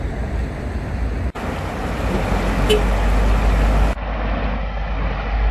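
Steady outdoor rumble and hiss with the sound of road traffic. It changes abruptly about a second in and again about three and a half seconds in.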